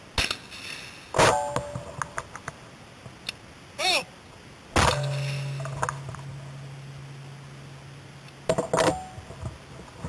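Two shotgun shots from a Browning Silver 12-gauge semi-automatic, about three and a half seconds apart, the second leaving a low hum that slowly fades. There are sharper metallic clanks before the first shot and again near the end.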